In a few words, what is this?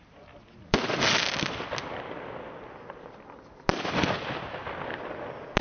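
fireworks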